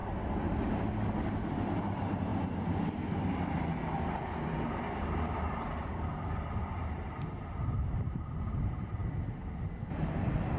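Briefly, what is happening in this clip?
A Virgin Class 221 Super Voyager diesel-electric train coming along the line, its underfloor diesel engines giving a steady low drone with rail rumble.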